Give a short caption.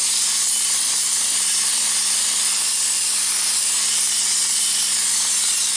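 Wet sandblasting with a pressure washer: a loud, steady hiss of high-pressure water and sand spraying onto a painted steel fender.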